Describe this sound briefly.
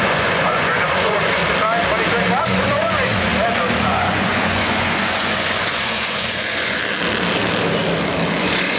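A field of Bandolero race cars running on an oval track, their small engines making a steady, loud drone, with voices mixed in.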